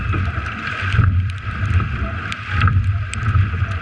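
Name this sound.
rowing boat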